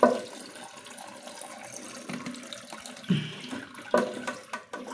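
Water rushing steadily into a toilet cistern through its fill valve (ball cock), which has just been pressed down into its seat so the water now comes in at full pressure. A couple of short knocks from the plastic valve parts being handled.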